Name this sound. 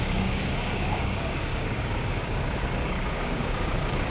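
truck engine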